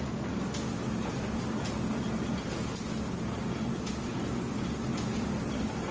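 Oil mill machinery running steadily with a low hum, with a sharp click repeating about once a second.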